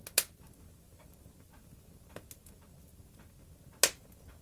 This recording features the sound of an open peat fire burning in a traditional croft house, at The Croft House Museum. Thanks to Laurie from the Shetland Museum and Archives for building the peat fire for me, and for explaining the importance of the open peat fire as a sound in historic Shetland domestic soundscapes. Recorded with Naiant X-X microphones suspended near the fire.